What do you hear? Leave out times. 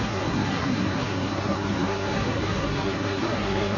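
Paper slitting and rewinding machine running at speed, about 290 metres a minute, slitting a wide roll of drinking-straw paper into narrow rolls. A loud, steady mechanical drone with several steady humming tones.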